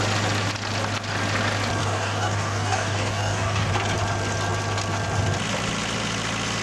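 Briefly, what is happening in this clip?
Kubota compact tractor's diesel engine running steadily.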